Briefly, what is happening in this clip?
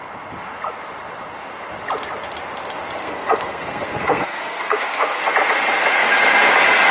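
Container freight train approaching and passing.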